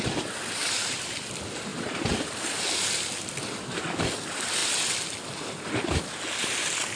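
Small waves lapping and washing at a gravel shoreline, swelling about every two seconds, with wind rumbling on the microphone in gusts.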